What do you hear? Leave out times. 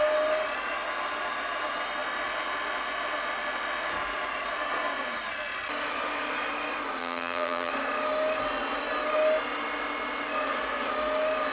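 Kabolite K350 RC hydraulic excavator working: the electric hydraulic pump whines steadily, its pitch shifting several times as the boom, arm and slew are operated. The sound module's simulated excavator engine runs beneath it, with a rougher, noisier stretch in the later part.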